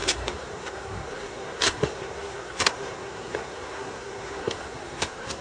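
Sharp, irregular clicks of trekking-pole tips and boots striking the stones of a rocky mountain path, about five over the few seconds, over a steady faint hum.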